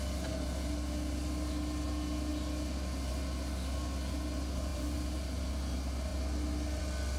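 Kobelco hydraulic excavator's diesel engine running steadily while the machine digs and dumps soil, with a constant low hum.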